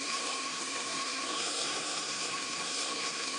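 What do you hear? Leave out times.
Flextech two-spindle glass corner grinding machine running with a steady hiss and faint steady humming tones.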